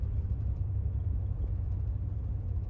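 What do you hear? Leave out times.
Steady low rumble of a moving coach heard from inside the cabin, with engine and road noise running evenly.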